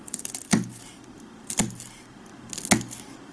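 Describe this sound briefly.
Small knife slicing a small onion on a wooden cutting board: a crisp crunch as the blade goes through.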